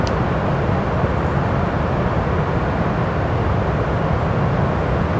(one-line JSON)
{"title": "Lithuania, Sudeikiai, reed in wind", "date": "2011-04-16 16:30:00", "description": "wind gusts in reed, just before the spring rain", "latitude": "55.60", "longitude": "25.70", "altitude": "136", "timezone": "Europe/Vilnius"}